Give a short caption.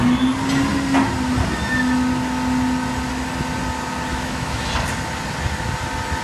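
Automated recycling garbage truck running.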